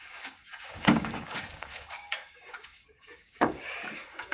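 Water buffalo's hooves knocking on the wooden plank ramp and truck bed as it is unloaded from a pickup: several heavy knocks, the loudest about a second in.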